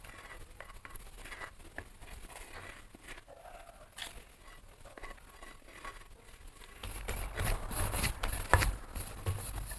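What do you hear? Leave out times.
Hands working crumbly shortbread dough in a large ceramic dish.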